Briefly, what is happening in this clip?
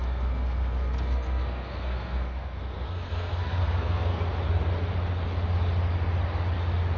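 Steady low engine drone.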